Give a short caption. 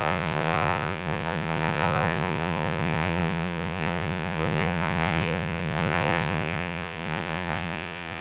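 Inside a moving Indian Railways sleeper coach: the steady rumble and clatter of the carriage running on the track.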